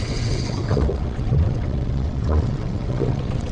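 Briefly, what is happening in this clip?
Boat's outboard motor idling with a steady low rumble.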